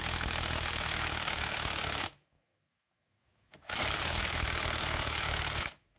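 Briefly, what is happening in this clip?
Bosch cordless impact driver hammering as it turns the threaded rods of a coil spring compressor on a shock absorber's coil spring.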